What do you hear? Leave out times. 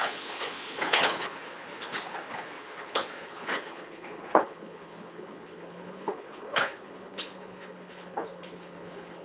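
Inside a Scania N230UD double-decker bus: a steady low engine hum under loose rattles and knocks from the bus's body and fittings.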